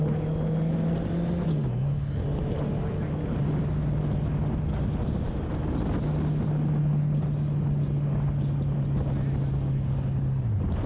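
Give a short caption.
Inline-four sport motorcycle engine running under way, with wind noise. The engine note dips briefly a few times and recovers.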